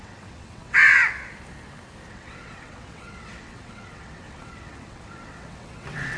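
A crow cawing: one loud, harsh caw about half a second in, and two fainter caws near the end, with faint short chirps in between.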